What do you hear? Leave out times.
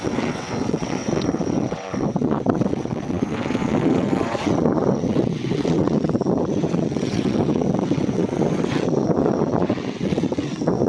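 Align T-Rex 470LM electric RC helicopter flying 3D manoeuvres: a high, steady whine from its motor and gears that dips briefly and recovers again and again as the head is loaded, over a steady rushing noise.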